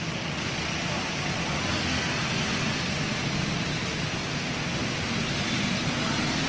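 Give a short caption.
Street traffic: cars and motorcycles passing with their engines running, in a steady mix of engine and road noise.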